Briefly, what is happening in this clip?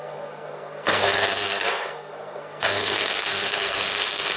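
Crackling, buzzing arc of an AC stick welder, a homemade microwave-oven-transformer machine, as a rod is welded onto steel plate.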